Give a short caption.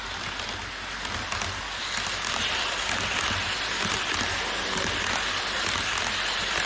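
HO-scale E5 series Shinkansen model train running past on model track: a rapid rattling clatter of its wheels on the rails.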